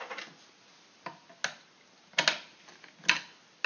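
A handful of short, sharp clicks, irregular and about half a second apart: a metal hex key working in the bolt of a 3D-printed PLA push block's handle, plastic parts clicking as the handle is loosened and tilted.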